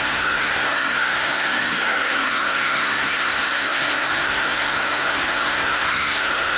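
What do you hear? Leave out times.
Motorcycle engine heard from on board.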